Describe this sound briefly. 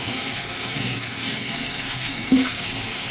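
Electric blender motor running steadily.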